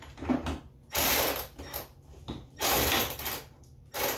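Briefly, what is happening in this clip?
Hand tool work on the frame of a 2000 Honda FourTrax 300 ATV: a series of short mechanical rattling and scraping bursts with pauses between.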